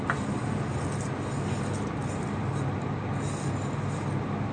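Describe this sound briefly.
Dry Bi Tan Floating Snow jasmine green tea leaves rustling and scraping on a bamboo tea scoop as a bamboo pick pushes them into a porcelain gaiwan, in scattered light scrapes and ticks.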